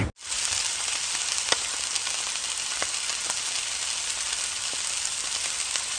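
Fish sizzling on a hot metal tray with no oil: a steady hiss with scattered sharp pops.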